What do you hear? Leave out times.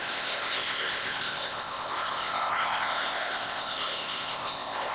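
Aerosol can of whipped cream spraying onto a paper plate: a continuous hissing spray.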